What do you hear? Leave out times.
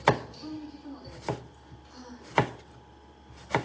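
Kitchen knife slicing a cucumber on a cutting board.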